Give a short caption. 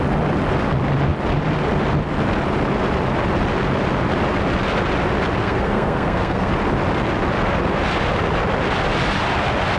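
DJI Phantom 2 quadcopter's brushless motors and propellers running in flight, recorded by its onboard camera: a steady hum mixed with wind rushing over the microphone. The hum's pitch shifts slightly as the motors change speed.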